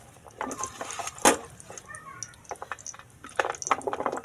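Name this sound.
cooking oil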